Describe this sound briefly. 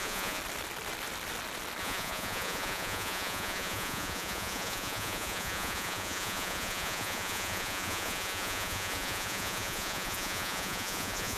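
Steady, heavy rain falling and splashing on pavement and hard surfaces, driven by an approaching hurricane.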